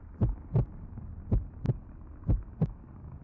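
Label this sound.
heartbeat sound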